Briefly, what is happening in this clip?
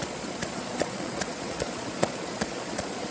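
Pestle pounding red chilies, garlic and salt into a paste in a wooden mortar.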